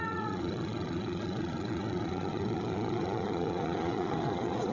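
Pickup truck's diesel engine running steadily under load as it climbs a steep, muddy dirt track, pushing out black exhaust smoke.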